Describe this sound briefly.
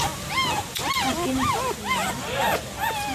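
Young puppies whimpering: many short, high whines that rise and fall and overlap one another.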